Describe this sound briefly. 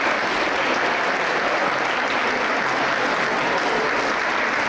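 Applause: many hands clapping steadily.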